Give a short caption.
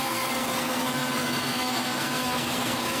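Router table's motor running steadily with a half-inch straight bit milling a slot into a wooden block as it is pushed along the fence.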